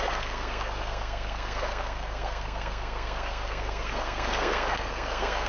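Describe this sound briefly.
Small sea waves lapping and washing up onto a stony beach.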